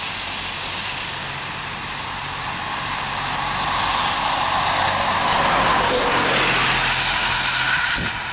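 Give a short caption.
A Volvo double-decker bus approaches along a concrete guided busway.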